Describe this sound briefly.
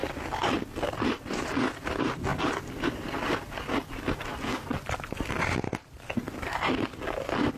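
Close crunching bites and chewing of a block of frozen ice dusted with matcha powder.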